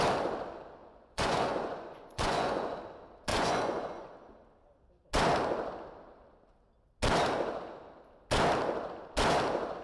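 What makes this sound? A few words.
gun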